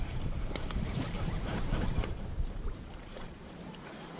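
Wind rumbling on the microphone over the wash of choppy lake water; the rumble drops away about three and a half seconds in.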